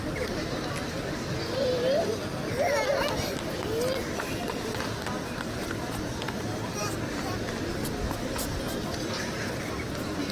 CS, Plein, Den Haag, Nederland - William of Oranges pedestal
William Of Orange's Pedestal (Plein, The Hague, June 4th 2016) - Recorded while sitting on the ledge of the pedestal of William Of Orange's statue on the Plein, The Hague. Binaural recording (Zoom H2 with Sound Professionals SP-TFB-2 binaural microphones).
Zuid-Holland, Nederland, 4 June 2017